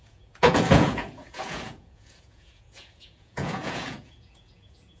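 Aluminum gooseneck adapter hitch clunking against a bare steel pickup bed as it is set in: a loud metal clunk about half a second in, a smaller knock just after, and another clunk near four seconds in.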